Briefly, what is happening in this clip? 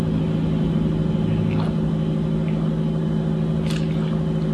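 A person eating chicken wings: chewing and biting.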